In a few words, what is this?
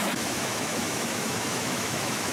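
stream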